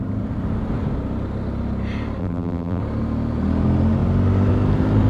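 BMW R1250 GS Adventure's boxer-twin engine running at low speed, rising in pitch about three and a half seconds in as the motorcycle picks up speed.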